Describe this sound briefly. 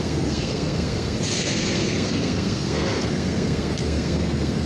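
Steady background noise of a large factory hall with a low hum.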